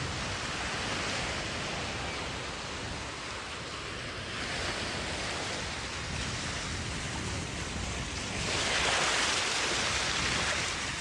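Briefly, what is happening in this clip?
Ocean surf breaking and washing up a beach, with wind buffeting the microphone.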